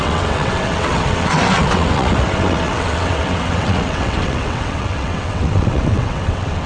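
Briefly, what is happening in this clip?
Grapple truck's engine running steadily to drive the hydraulic grapple boom, with a thin steady whine under the engine.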